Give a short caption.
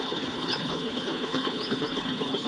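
Amtrak passenger cars rolling past at speed.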